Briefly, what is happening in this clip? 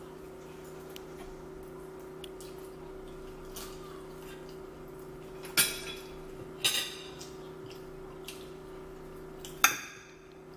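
Cutlery and plates clinking and knocking during a meal: a handful of sharp, separate clinks.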